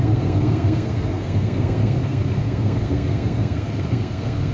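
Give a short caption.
Thunder rolling.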